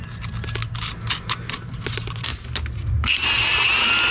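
Small metal clinks and taps as a bolt and nut are fitted through a shock extension bracket by hand. About three seconds in, a cordless power tool starts and runs with a steady whine, driving the nut down onto the bolt.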